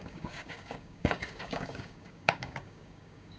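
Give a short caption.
Scattered light clicks from handling a Canon 90D DSLR on a tripod.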